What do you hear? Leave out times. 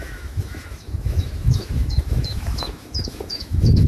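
Wild birds calling.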